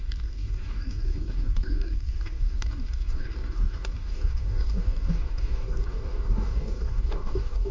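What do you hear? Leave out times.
Moving water with a steady low rumble and scattered faint clicks and crackles.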